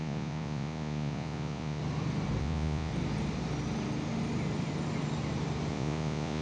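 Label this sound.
diesel train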